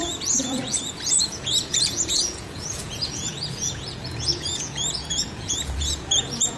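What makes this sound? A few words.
raptor chick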